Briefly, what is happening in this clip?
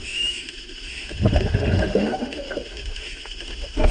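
Scuba diver breathing through a regulator underwater.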